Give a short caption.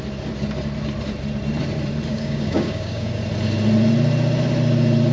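Superbird's 543-cubic-inch V8 heard from inside the cabin while driving.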